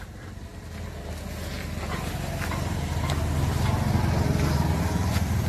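A motor vehicle engine running, its drone growing steadily louder over a few seconds, with a few light clicks and knocks over it.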